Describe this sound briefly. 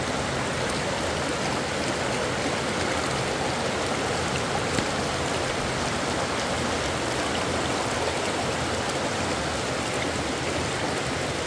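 Water of a shallow, rocky river rushing steadily over and between the stones.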